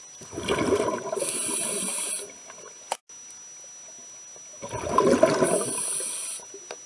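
Underwater recording of a diver breathing through a regulator: two breaths a few seconds apart, each a bubbling rush with a hiss lasting about two seconds.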